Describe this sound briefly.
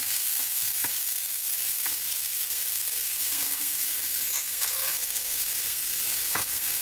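Finely chopped onion and whole spices frying in hot sunflower oil in a stainless steel pan: a steady hiss of sizzling, with a few scattered clicks.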